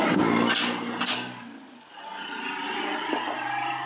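Car rolling over the level crossing close by, with a few sharp clunks in the first second and a half. Then a quieter steady hum that cuts off suddenly near the end.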